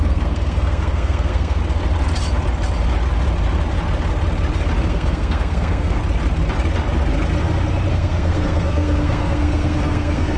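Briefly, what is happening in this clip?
UTB 445 tractor's diesel engine running steadily while driving along the road, heard loud from inside the cab.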